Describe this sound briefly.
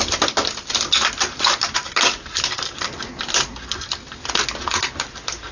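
Clear protective plastic film being peeled off a new graphics card, crinkling and crackling in an irregular run of small crackles.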